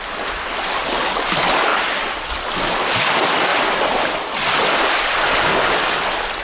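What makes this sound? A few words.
lake waves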